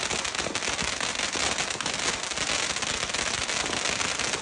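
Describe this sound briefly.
Lonestar Fireworks 250 g crackling fountain burning, giving a dense, continuous crackle of many small pops from its crackling stars.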